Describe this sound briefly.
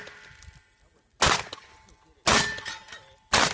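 A string of pistol shots in quick succession, with steel targets ringing like bells after the hits. Further shots come after a couple of short pauses.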